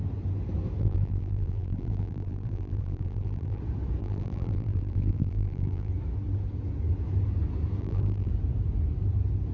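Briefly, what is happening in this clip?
Steady low rumble of a moving vehicle.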